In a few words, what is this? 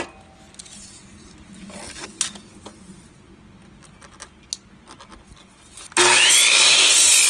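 miter saw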